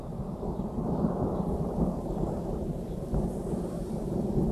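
Low, continuous rumble of rolling thunder that swells and eases unevenly, with no distinct cracks.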